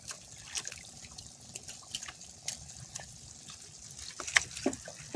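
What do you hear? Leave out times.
Water dripping and trickling with scattered soft, irregular wet taps and clicks, from a freshly landed net catch of small fish and weed lying in water in the bottom of a boat.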